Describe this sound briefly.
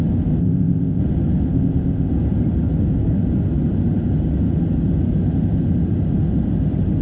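Airbus A319 cabin noise during the climb after takeoff: a steady, loud, low roar of jet engines and airflow, heard inside the cabin by the wing, unchanging throughout.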